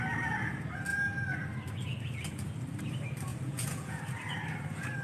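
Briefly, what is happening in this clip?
Leaves and twigs of a kedondong (ambarella) tree rustling and snapping as fruit is picked among the branches, with a few sharp clicks. Faint birds call in the background.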